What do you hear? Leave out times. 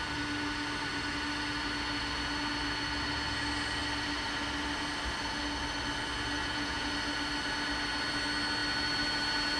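Boeing 747-400F's four Pratt & Whitney PW4000 turbofans at low taxi power: a steady jet whine, several held tones over a rushing hiss. It grows gradually louder as the aircraft taxis closer.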